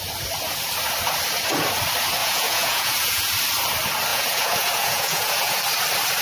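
Hot oil sizzling steadily as a thin rolled sheet of chiroti rava dough deep-fries, the sizzle building over the first second.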